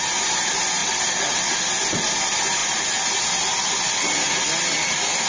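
A steady, high hiss of machinery running, unbroken throughout, with faint voices over it.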